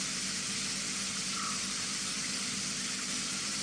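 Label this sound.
microphone hiss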